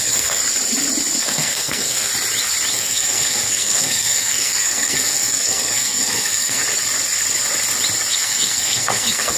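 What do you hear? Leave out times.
Outdoor insect chorus.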